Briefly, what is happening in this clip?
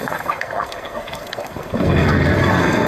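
Scuba diver breathing underwater through a regulator: a hiss on each inhale alternating with a louder, low rumble of exhaled bubbles, in a slow cycle of about two full breaths.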